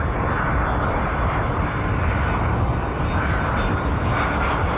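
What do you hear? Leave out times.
Landing jet airliner passing close by, a steady engine roar with whining tones that drift slightly lower in pitch as it goes past.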